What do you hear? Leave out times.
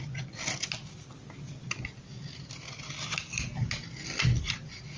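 A snap-off utility knife blade shaving curls off a hard, nine-month-dried bar of 72% laundry soap: irregular strokes of crunchy scraping, each made of many small crackles. A faint steady low hum lies underneath.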